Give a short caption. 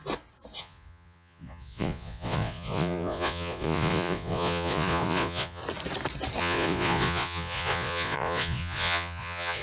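Cardboard subscription box being opened and handled by hand: irregular scraping, tearing and rustling of cardboard and paper, with many small knocks and clicks.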